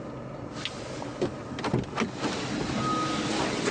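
Handling noise from a camera being moved through a car's cabin: a few sharp clicks and knocks, then a steady rushing noise that grows louder, with a short beep about three seconds in.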